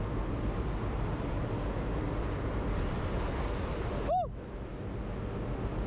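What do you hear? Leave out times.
Steady rushing wind and low rumble on a ship's open deck.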